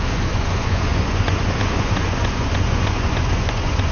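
Steady rush of floodwater and rain with a low rumble underneath. Faint regular ticks, about three a second, begin about one and a half seconds in.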